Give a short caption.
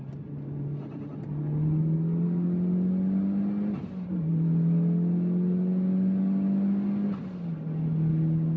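Mitsubishi Lancer Evolution IX GT wagon's turbocharged four-cylinder heard from inside the cabin, revving up through the gears under hard acceleration with repeated quick upshifts that drop the pitch.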